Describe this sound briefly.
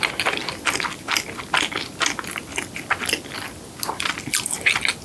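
Close-miked biting and chewing of a cronut, a layered croissant-dough doughnut with a cream topping. Many small sharp crackles from the flaky pastry layers are mixed with softer chewing.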